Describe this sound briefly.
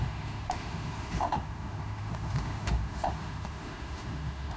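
A steady low hum with scattered light clicks and knocks.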